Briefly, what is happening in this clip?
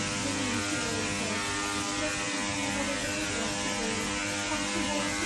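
High-voltage electrical arcs from a spark machine, a loud, steady crackling buzz that runs on without a break, with an electrical hum beneath it.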